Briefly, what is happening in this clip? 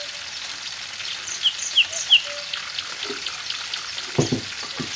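Lamb pieces and crinkle-cut potatoes frying in a pan, a steady sizzle.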